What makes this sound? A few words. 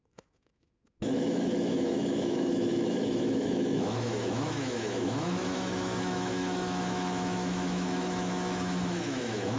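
chainsaw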